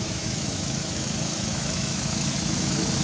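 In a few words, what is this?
engine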